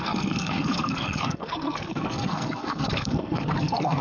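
Homemade glue slime being squished and stretched between the hands: wet squishing with many small sticky clicks.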